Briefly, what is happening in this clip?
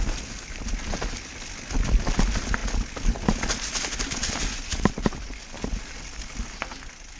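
Mountain bike riding fast down a dirt singletrack: continuous tyre and trail noise with frequent knocks and rattles over bumps, and wind rumbling on the microphone.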